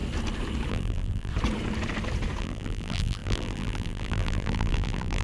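Mountain bike riding down a rough dirt trail: a steady rumble of wind and tyre noise on the action camera's microphone, with frequent clatters as the bike rattles over bumps.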